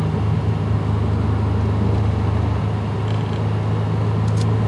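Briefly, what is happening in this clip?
Subaru WRX STI's turbocharged flat-four engine with an AEM cold air intake, running steadily.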